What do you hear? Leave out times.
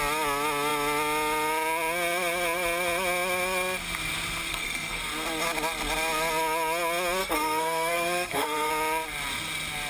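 125cc Honda two-stroke shifter kart engine at racing speed, heard from on board. Its pitch climbs under acceleration and drops sharply several times as the throttle is lifted for the bends, with quick rises in between, over wind rush.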